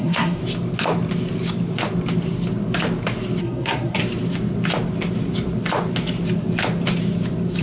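A deck of cards shuffled by hand, overhand: an irregular run of card snaps and flicks, several a second, a few sharper than the rest.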